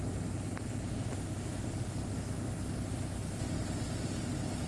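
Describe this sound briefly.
A boat's engine running steadily, a low even drone that holds at one pitch.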